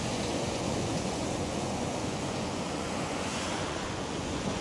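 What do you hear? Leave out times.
Ocean surf breaking and washing up onto a sandy beach in a steady, unbroken rush, with wind buffeting the microphone.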